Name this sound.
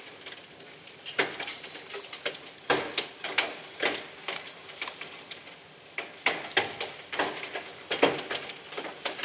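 hailstorm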